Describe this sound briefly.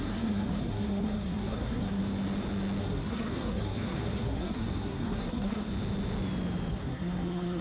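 Electric motor and propeller of a HobbyZone Super Cub RC plane running through the flight, heard from an onboard camera with rushing air noise over it. The steady hum and its high whine step in pitch with throttle changes.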